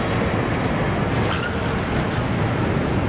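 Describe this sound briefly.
New Honda CR-Vs driving slowly across a factory floor, engine and tyre noise over the steady din of the plant.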